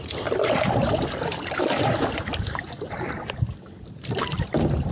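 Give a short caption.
Sea water lapping and slapping against the hull and outrigger of a small outrigger boat drifting at sea. It comes in irregular, uneven surges.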